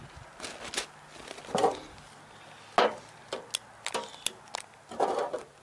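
A hand-held lighter clicked again and again, about half a dozen sharp clicks mostly in the second half, with short rustling bursts between; the lighter is not lighting the fire.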